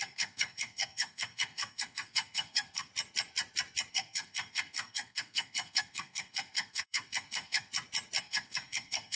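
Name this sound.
ticking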